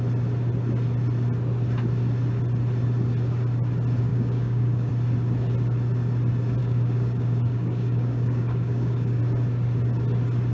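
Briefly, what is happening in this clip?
Maytag clothes dryer running steadily with a low hum as its drum tumbles a blanket.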